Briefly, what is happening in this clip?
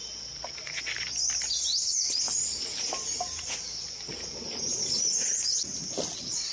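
Birds chirping in short, sliding calls over a steady high-pitched insect drone, with a few faint clicks and knocks.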